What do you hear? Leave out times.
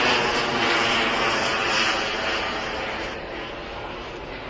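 SW190 turbine of a 2.6 m L-39 model jet flying past.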